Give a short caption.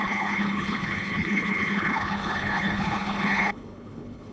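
Mini mill running with an end mill cutting a hole into an aluminium plate: a steady motor tone under the sound of the cut.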